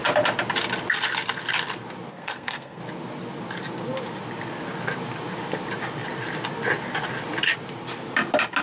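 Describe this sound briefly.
Loose steel bolts clinking as a hand rummages through them in a plastic parts bin, in two bouts of sharp metallic clinks.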